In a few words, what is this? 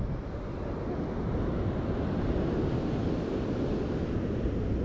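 ocean waves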